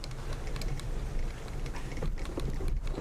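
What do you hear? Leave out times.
Mobility scooter being driven along a pavement: a steady low motor hum with frequent clicks and rattles as it runs over the paving.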